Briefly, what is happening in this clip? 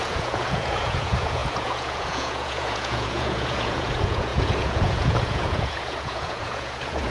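Water rushing steadily along the hulls of a Corsair F24 Mk II trimaran under sail, with wind rumbling on the microphone and a few short knocks.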